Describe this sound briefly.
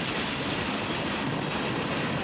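Freight cars of a long, slow-moving train rolling past close by: steady rumble and rattle of steel wheels on rail, with repeated clicks from the wheels.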